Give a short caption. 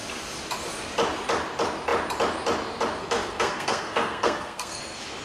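Automatic four-roll bending machine rolling a thin metal sheet into a curved shell: a steady machine noise.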